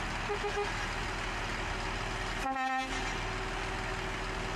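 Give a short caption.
Dump truck's diesel engine running steadily while its hydraulic hoist tips the loaded bed.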